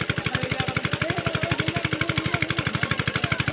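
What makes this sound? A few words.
engine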